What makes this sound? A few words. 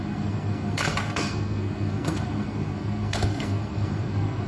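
metal utensil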